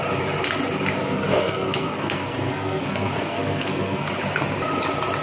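Newspaper sheet rustling and crackling in a few irregular snaps as hands fold and roll it, over a steady background hum.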